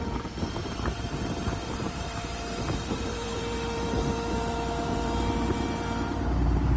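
Cummins diesel engine of a Ford F-750 utility truck running steadily, driving the hydraulics as the Altec lower boom is raised, with a steady whine over a low rumble. Wind buffets the microphone.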